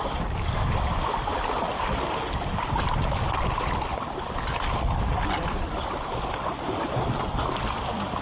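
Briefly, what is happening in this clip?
Wind buffeting the microphone and choppy water lapping at the hull of an aluminum fishing boat, with a few light knocks and clicks.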